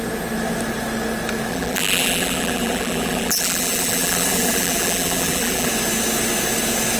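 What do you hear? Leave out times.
TIG welder striking an arc to tack-weld thin steel at 70 amps.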